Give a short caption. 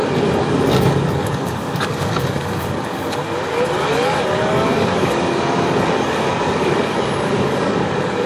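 Steady road and engine noise from inside a vehicle cruising along an iced-over highway, with tyre noise on the wet, icy pavement.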